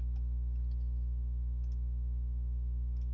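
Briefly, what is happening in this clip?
Steady electrical mains hum with a stack of overtones, the loudest sound throughout, with faint scattered clicks of a computer mouse.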